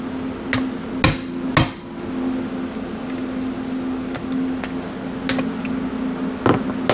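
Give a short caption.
Hammer blows on a driver set in the aluminium crankcase screws of a 1972 Yamaha 250 MX engine, seating the screws.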